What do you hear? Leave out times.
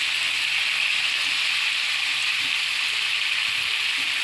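Chicken pieces sizzling steadily as they fry in hot oil and butter in a pan.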